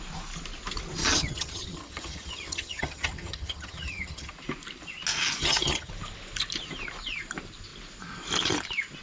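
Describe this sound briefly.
Spoons and plates clinking and knocking now and then during a meal, with faint bird calls in the background.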